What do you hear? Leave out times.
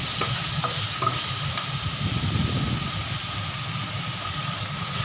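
Pork, sliced sausage, onion and garlic sizzling steadily as they sauté in a frying pan, with a wooden spatula stirring and turning them now and then.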